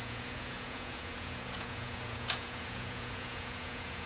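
Steady high-pitched drone of a chorus of insects, with a low hum beneath it. A single short click sounds about two and a half seconds in as the telescope's eyepiece fitting is handled.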